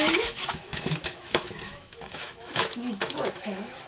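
Plastic craft packaging being handled: rustling with a few light clicks, plus brief murmured voice sounds at the start and near the end.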